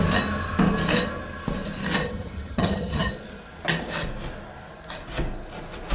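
Metal ice-cream spatulas scraping and tapping on the steel cold plate of a rolled-ice-cream machine, working the edges of a frozen ice cream sheet: about a dozen short scrapes and sharp metallic clicks.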